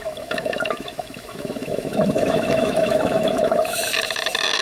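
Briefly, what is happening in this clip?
Scuba diver breathing through a regulator underwater, heard through the camera housing.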